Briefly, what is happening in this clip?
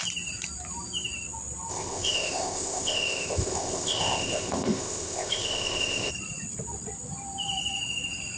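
Outdoor insect chorus, a steady high buzz.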